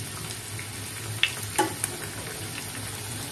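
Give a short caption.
Poha-and-potato balls deep-frying in oil, a steady, quiet sizzle.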